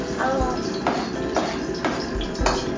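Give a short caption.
Food sizzling in a frying pan while a metal spatula stirs and scrapes it, with repeated clacks against the pan.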